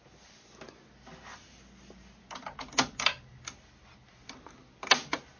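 Light plastic clicks and taps of fingers handling a Fisher DD-280 cassette deck's front-panel controls: a run of small clicks about halfway through, then a louder cluster near the end.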